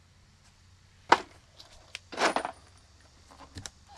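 Front wheel and tyre being pulled off the hub: a sharp metallic clink about a second in and another near the end as the rim knocks on the wheel studs, with a brief scraping noise between them.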